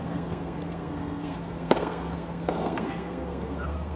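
A tennis ball struck by a racket: one sharp pop about two seconds in, the loudest sound here, with a fainter knock shortly after, over the steady hum and low murmur of a stadium.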